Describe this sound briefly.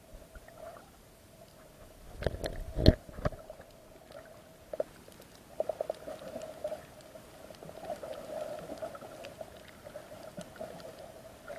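Muffled underwater sound picked up through an action camera's waterproof housing while snorkeling.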